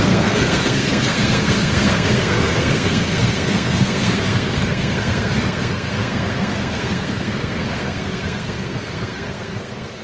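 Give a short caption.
Diesel freight locomotive's multi-chime air horn sounding long, long, short, long, the standard grade-crossing signal.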